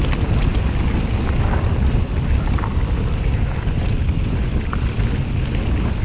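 Wind buffeting a POV action camera's microphone during a fast mountain-bike descent on a dirt trail, a steady rumble with scattered small clicks and rattles from the bike and tyres.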